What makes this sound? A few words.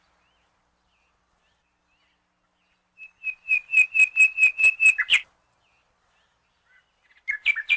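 bird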